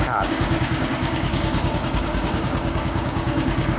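Honda Wave 110i's single-cylinder four-stroke engine idling steadily, with an even rapid beat.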